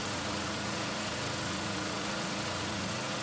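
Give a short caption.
Two walk-behind lawn mowers' small four-stroke engines running together, unloaded, at a steady governed speed.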